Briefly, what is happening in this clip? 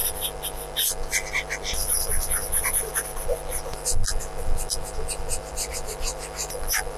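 Colored pencil scratching across drawing paper in short, irregular shading strokes.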